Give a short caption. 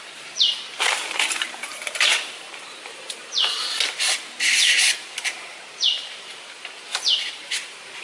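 Bamboo rods and cord rustling, tapping and creaking as they are handled and lashed onto a bamboo frame by hand.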